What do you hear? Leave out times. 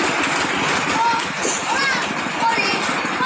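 A small engine idling steadily with a rapid, even putter, with faint voices over it.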